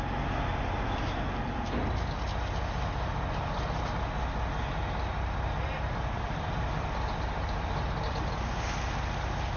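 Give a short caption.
Charter boat's engine running steadily with a low, even hum, and water washing along the hull.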